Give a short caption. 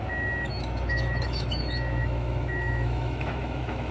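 Komatsu PC200 hydraulic excavator's diesel engine running steadily.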